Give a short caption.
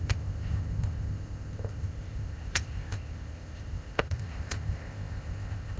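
Wind rumbling on the microphone, with a scattering of sharp clicks and knocks over it, about seven in all.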